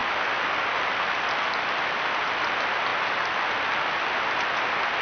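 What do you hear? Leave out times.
Steady hiss of a trail camera's microphone with a constant faint high whine, and a few faint scattered ticks of water drips falling into a puddle.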